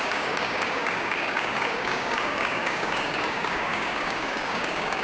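Ringside audience applauding steadily, a dense patter of clapping.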